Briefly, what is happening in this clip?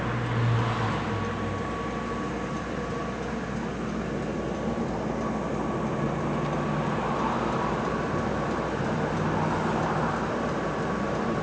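Scania K320UB city bus heard from inside the passenger cabin while under way: steady engine and road noise with a faint steady whine.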